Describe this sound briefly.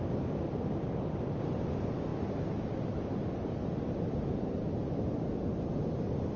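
Ocean surf breaking and washing up a sandy beach, a steady, dense rush of water noise with no clear gaps between waves.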